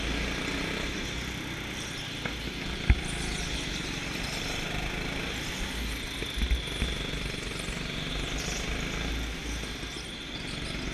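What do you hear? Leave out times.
Onboard sound of a go-kart driven at speed: steady engine and tyre noise, with a few sharp knocks.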